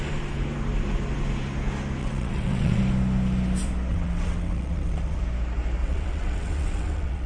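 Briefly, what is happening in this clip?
Mitsubishi Canter truck's diesel engine droning steadily at cruising speed, with tyre and road noise, heard from inside the cab.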